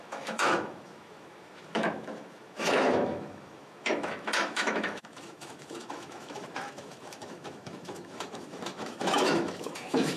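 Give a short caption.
Old wooden body framing of a 1929 Ford Model A being worked loose from the sheet-metal body: irregular knocks, creaks and scrapes of wood against metal.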